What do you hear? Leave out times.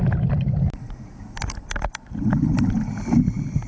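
Scuba diver breathing through a regulator underwater.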